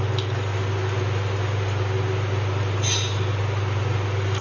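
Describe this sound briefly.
Aval bonda dough balls dropped into hot cold-pressed groundnut oil, frying with a light sizzle.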